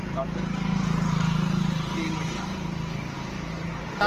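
A steady low engine hum, loudest about a second or two in, with the faint chatter of a group of men behind it.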